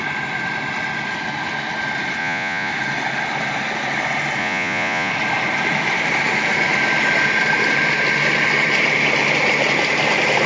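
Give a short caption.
A 75-year-old pressure pump and the small flywheel engine driving it, running steadily with a constant hum.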